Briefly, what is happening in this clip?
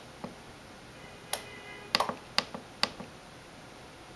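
Plastic push buttons on a Mr. Coffee FTX41CP programmable coffee maker's control panel being pressed. They make a series of sharp clicks at irregular intervals, sometimes two or three in quick succession, as the settings are programmed.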